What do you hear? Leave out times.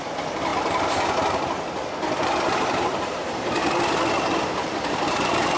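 British Rail Class 37 diesel locomotive's English Electric V12 engine running under power as it hauls its coaches away.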